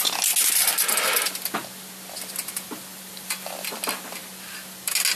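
Steel tape measure being pulled out and handled: a quick flurry of clicks and rattles in the first second and a half, then scattered light ticks, and a short clatter near the end.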